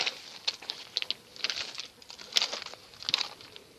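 Footsteps crunching irregularly on loose gravel, with some rustling from the phone being handled.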